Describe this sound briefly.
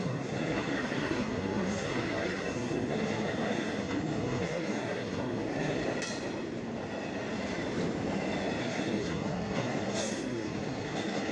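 Freight train wagons rolling past at close range with a steady, loud rumble and the clickety-clack of wheels over the rail joints.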